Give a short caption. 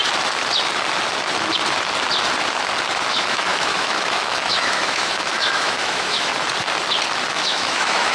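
Heavy rain falling steadily.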